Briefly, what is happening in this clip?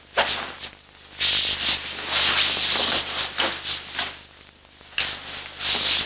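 Bedcovers rustling and shifting in several separate swells as people settle into bed.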